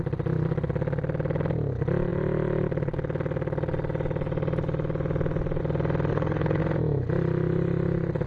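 Small motorcycle engine on a motorized bicycle running under way with a loud open exhaust. Its note drops briefly twice, about one and a half seconds in and about six and a half seconds in, then picks up again.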